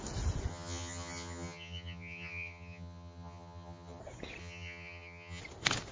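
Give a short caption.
Chickens clucking as they scratch about outdoors.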